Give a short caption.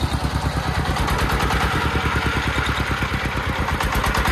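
Single-cylinder diesel engine of a công nông three-wheeled farm dump truck running steadily, a rapid even beat with mild swells in loudness.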